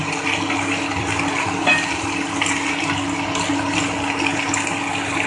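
Oyster mushrooms, onion and capsicum sizzling in a nonstick frying pan as they are stirred, with a spatula clicking against the pan now and then, over a steady low hum.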